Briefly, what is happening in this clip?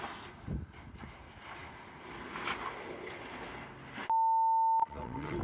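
Blizzard wind blowing in strong gusts, with a few sharp knocks.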